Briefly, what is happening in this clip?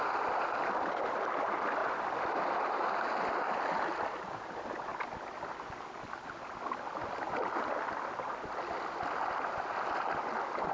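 Sea water washing and splashing over shoreline rocks, the wash swelling and easing.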